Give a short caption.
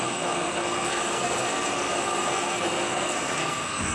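A biomass gasifier plant running: a steady mechanical drone from its blower fans and syngas burner, with a few steady high whines.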